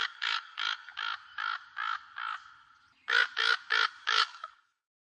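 Raven calling: a quick series of eight harsh caws, about three a second, then a short pause and four more caws.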